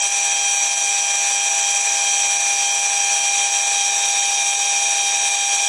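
Myford ML7 lathe running and turning down a steel bar, the tool cutting along it: a steady, even, high-pitched whine of several constant tones over a cutting hiss.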